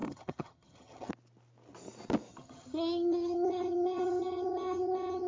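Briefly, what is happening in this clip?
A few sharp knocks and clatters of toys being handled.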